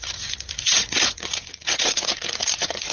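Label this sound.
foil wrapper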